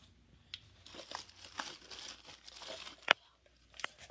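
Rustling and crinkling handling noise close to the microphone, broken by scattered small clicks and knocks, with two sharper clicks near the end, as things are moved about while the phone is carried.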